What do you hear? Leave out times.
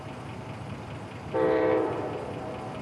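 A diesel passenger locomotive's air horn, on CDOT 231, a GE P32AC-DM, sounds a long blast, a short blast.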